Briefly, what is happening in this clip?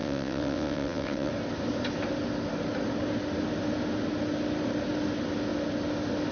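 JCB backhoe loader's diesel engine running steadily under working load as the backhoe arm digs soil, a constant droning tone.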